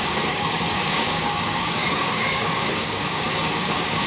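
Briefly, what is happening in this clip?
Large vertical band saw running and cutting through timber: a steady, loud hiss and whine of the blade and motor that does not let up.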